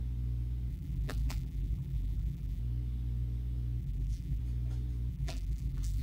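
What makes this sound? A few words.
rabbit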